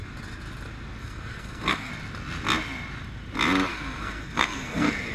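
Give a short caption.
Motocross bike engines idling.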